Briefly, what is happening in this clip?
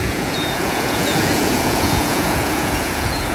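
Flock of gulls giving many short cries over small waves washing onto a sandy beach.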